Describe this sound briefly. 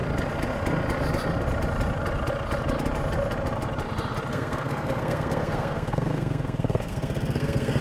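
KTM dirt bike engine running as the bike rides slowly over rough, rocky ground.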